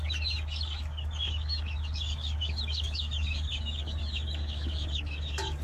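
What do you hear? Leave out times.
A crowd of young chicks peeping continuously, many short high cheeps overlapping, over a steady low hum.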